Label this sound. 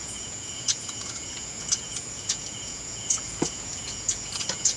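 cricket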